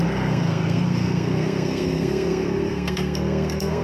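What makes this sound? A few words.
motor hum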